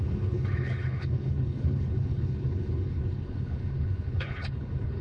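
Freight train of covered hopper cars rolling past, a steady low rumble of wheels on rail. Two short high-pitched tones cut in, one about half a second in lasting under a second and a briefer one near the end.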